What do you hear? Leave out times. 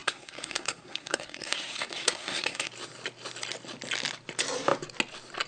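Paper burger wrapper crinkling in the hands, together with close-miked chewing of a mouthful of burger: a steady run of small crackles and mouth clicks.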